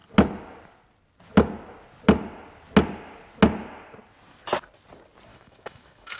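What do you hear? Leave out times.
Slide hammer pulling a hot-glue tab on a car's steel quarter panel to draw out a dent.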